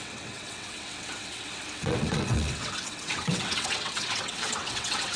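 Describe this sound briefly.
Kitchen tap running into a colander of noodles set in a steel bowl while hands rinse and stir the noodles in the water.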